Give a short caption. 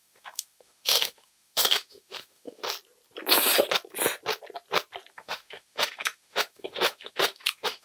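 Close-up eating sounds: crisp, crackling crunches of napa cabbage kimchi being chewed.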